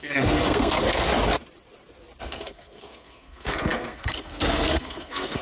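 Domestic pigeons cooing in a loft, with two bursts of rustling noise, about half a second in and again about four and a half seconds in.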